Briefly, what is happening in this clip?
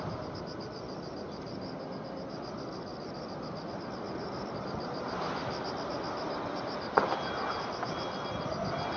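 Insects chirping in fast, evenly pulsed high trills over outdoor background noise.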